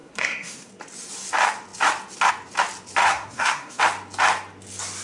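A hand-twisted grinder grinding coarse pink Himalayan salt in about ten short crunching twists, two to three a second.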